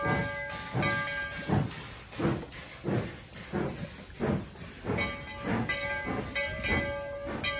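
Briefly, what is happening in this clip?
Steam locomotive working under steam.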